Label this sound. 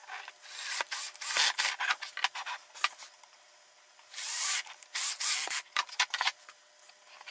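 cordless drill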